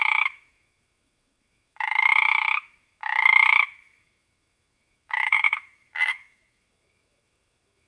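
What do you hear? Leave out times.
Frog croaking.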